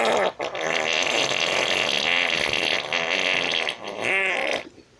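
A long fart sound lasting about four seconds, then a shorter second one, ending abruptly about five seconds in.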